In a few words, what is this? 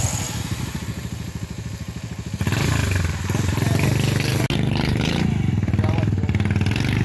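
motorcycle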